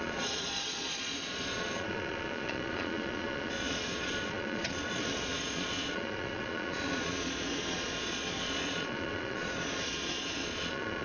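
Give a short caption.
Axminster wood lathe running with a steady hum, while a hand-held turning chisel cuts a spinning wooden blank. The scraping, hissing cut comes and goes repeatedly as the tool is pressed in and eased off.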